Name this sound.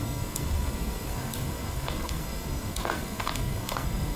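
keyboard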